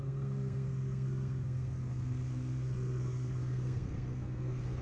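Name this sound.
jet ski engine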